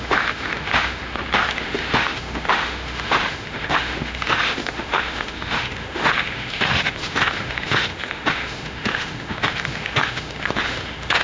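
Footsteps walking through dry leaf litter on a forest floor, a crunching step about twice a second.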